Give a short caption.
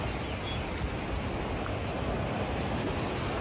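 Ocean surf and wind.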